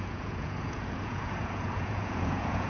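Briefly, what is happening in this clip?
Road traffic.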